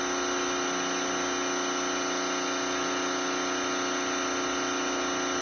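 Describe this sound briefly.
Pressure washer's motor and pump running steadily as the wand sprays water at the car's wheels.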